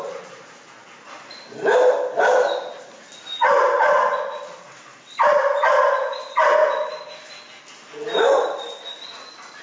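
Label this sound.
dog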